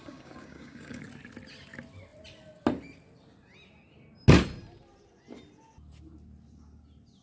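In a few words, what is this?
pouring water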